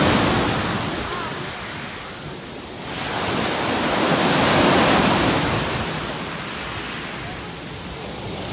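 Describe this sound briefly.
Small Black Sea waves washing onto a beach.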